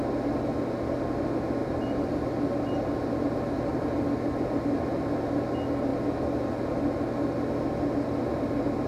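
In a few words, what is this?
lathe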